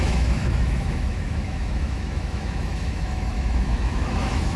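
A tractor-trailer truck's diesel engine and tyres on a wet road, heard from inside the cab as a steady low rumble with road hiss. An oncoming car passes near the end, adding a brief rush.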